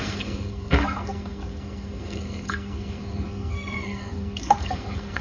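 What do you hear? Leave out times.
Liquid culture poured in short runs from a plastic bottle into a plastic jug of salt water, faint, with dripping and a few light clicks and knocks of plastic.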